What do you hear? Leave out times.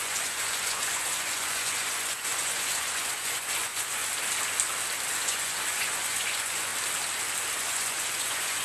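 Steady rain falling on a corrugated zinc roof sheet: a dense, even hiss of rain with single drops ticking sharply on the metal.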